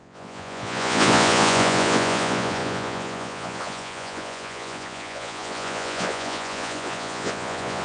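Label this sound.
waves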